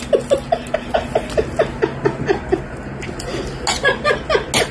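A person laughing in a quick run of short chuckles, about four a second, with a second burst of laughter near the end.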